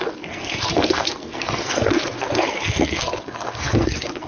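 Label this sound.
water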